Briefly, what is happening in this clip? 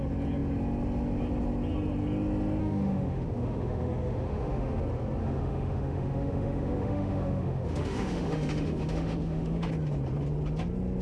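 Rally car engine heard from inside the cabin, running hard on a gravel stage.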